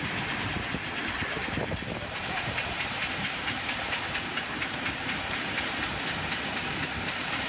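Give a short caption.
Steady mechanical drone of aircraft and ground equipment on an airport apron.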